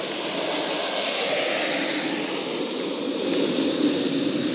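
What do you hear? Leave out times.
Light airplane engine growing louder as a low-wing plane with its gear down comes in close on approach. Two abrupt cuts follow.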